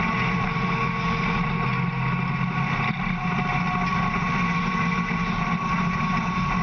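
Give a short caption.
Ford Cortina dirt-track race car's engine running hard at high revs, heard from inside the cabin.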